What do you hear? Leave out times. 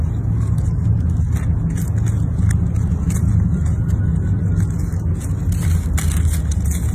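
Steady low rumble with dry scratching and crackling of soil and dead leaves as a squirrel digs with its front paws close by.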